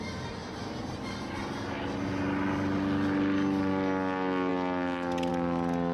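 Great Lakes biplane's inverted inline engine and propeller droning overhead during an aerobatic pass; the engine note slides slowly down in pitch and grows louder from about the middle.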